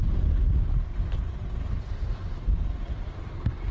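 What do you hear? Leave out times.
Wind buffeting the microphone in gusts, a heavy low rumble, with the small duck boat's gas-engine surface-drive mud motor running faintly underneath.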